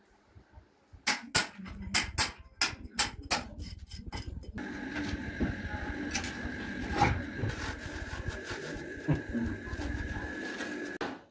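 A quick series of about a dozen sharp knocks of stone slabs being worked and handled, starting about a second in. After that comes a steadier stretch of scraping and handling noise under a faint high whine, with one louder knock in the middle.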